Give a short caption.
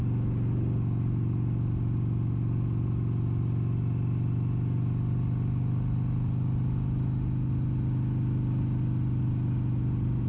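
1996 Harley-Davidson XLH883 Sportster's air-cooled 883 cc V-twin under way.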